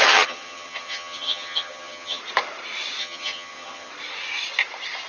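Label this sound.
packing paper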